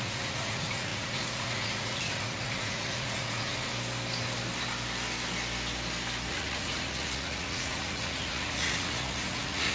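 Aquarium filter pump running: a steady low hum with the sound of moving water.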